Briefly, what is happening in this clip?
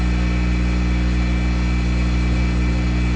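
Steady machine hum with a low rumble in a metalworking shop, unchanging throughout.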